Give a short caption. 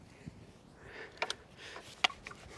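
Manual clamshell post hole digger jabbed into the bottom of a dirt hole to widen it. A few light clicks and scrapes come first.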